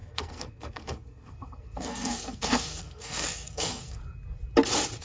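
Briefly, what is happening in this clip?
Hen's eggs clinking lightly against one another as they are set into a wicker basket, and a hand rustling through the dry straw of a nest box, in short bursts.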